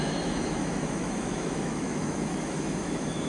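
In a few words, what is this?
subway train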